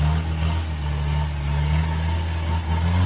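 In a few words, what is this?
truck engine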